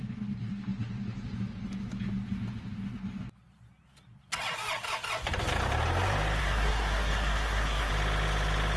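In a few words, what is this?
engine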